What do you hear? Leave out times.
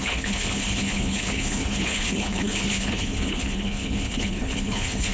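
Passenger train running, heard from inside the carriage: a steady low rumble with a constant hum and a few faint, irregular clicks.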